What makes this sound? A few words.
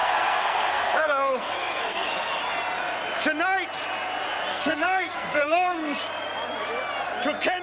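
crowd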